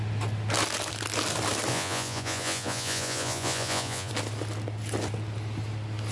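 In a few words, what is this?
plastic bag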